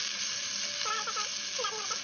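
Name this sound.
frying onions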